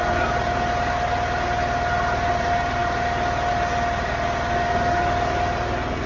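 Allis-Chalmers 917 Hydro garden tractor's engine running steadily as the tractor drives, an even low rumble with a steady high whine over it.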